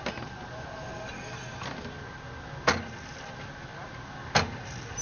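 Shrimp-cracker puffing press at work: two loud, sharp bangs from its heated metal plates, a little over two and a half seconds in and again about a second and a half later, as the press clamps and pops open to puff the cracker. A steady machine hum runs underneath, with a small click under half a second in.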